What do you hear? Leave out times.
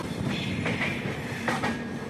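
Shri Shakti Express passenger train running along the track: a steady rumble with a steady low hum, broken by a few irregular clacks of the wheels.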